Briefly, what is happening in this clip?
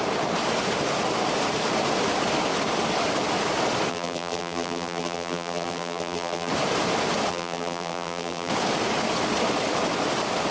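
Mountain stream with a small waterfall rushing steadily over rocks into a pool.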